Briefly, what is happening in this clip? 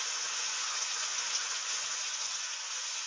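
Onion and ginger-garlic paste sizzling in hot oil in a kadai: a steady, dense hiss.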